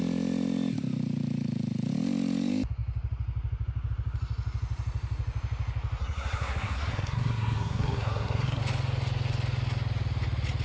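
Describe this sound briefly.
2020 CFMOTO CForce 450L ATV's single-cylinder engine running while the quad pushes snow with its front plow blade.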